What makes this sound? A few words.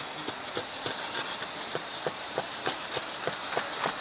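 machete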